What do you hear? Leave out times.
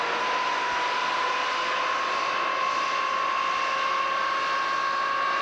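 Twin turbojet engines of a Tupolev Tu-22 bomber running as a steady roar, with a whine that climbs slowly and evenly in pitch.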